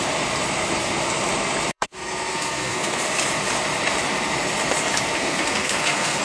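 Cabin noise inside an Airbus A320 with its IAE V2527 engines running on the ground while taxiing: a steady rumble and hiss with light knocks from the wheels rolling over the taxiway. The sound cuts out completely for a split second about one and a half seconds in.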